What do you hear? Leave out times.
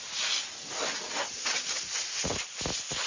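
Compressed air hissing from a hand-held air-line gun in long, steady blasts.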